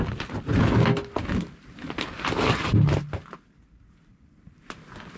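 Rustling and crunching handling noise with a few short pitched squeaks. It cuts off into dead silence about three and a half seconds in.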